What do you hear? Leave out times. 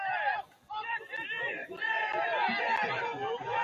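Several people shouting and calling out in short, loud calls.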